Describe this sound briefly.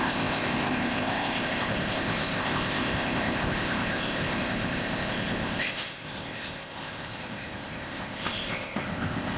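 Mixed freight train cars (tank cars, covered hoppers and boxcars) rolling past close by, their steel wheels rumbling and clattering on the rails. Brief high-pitched wheel squeals come now and then.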